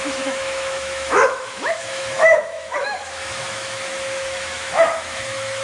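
Dyson cordless stick vacuum running with a steady high whine while an Airedale terrier barks at it about five times, four close together in the first half and one about five seconds in.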